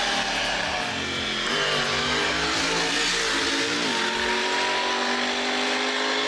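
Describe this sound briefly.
Parallel-twin motorcycle engine under acceleration.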